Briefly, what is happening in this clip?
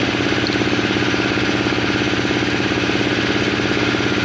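A small engine running steadily, a low drone with a fast even pulse.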